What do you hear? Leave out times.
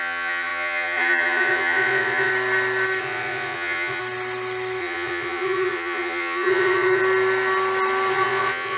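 RotoZip-style spiral-bit rotary tool running at high speed while its bit cuts through ceiling drywall around a pot light. A steady motor whine runs throughout, with two louder rasping stretches where the bit bites harder into the gypsum board.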